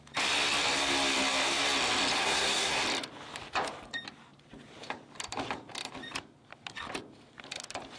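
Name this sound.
cordless ratchet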